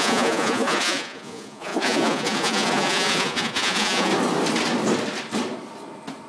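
Dried fruit tumbling off a wooden-framed wire-mesh drying tray into a bin, rattling and pattering against the mesh and the bin, with knocks from the tray's wooden frame. It comes in bursts: one in the first second, then a longer stretch from about two seconds in that dies away about a second before the end.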